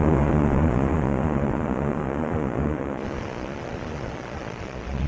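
Sea waves washing on the shore under gusting wind buffeting the microphone, loudest at the start and easing off gradually.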